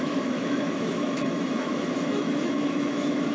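Kawasaki R160B subway train running between stations: a steady rumble of wheels on rail with a continuous low hum.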